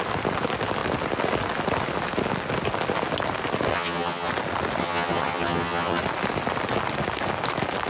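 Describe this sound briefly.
Steady rain falling, with scattered drops ticking sharply.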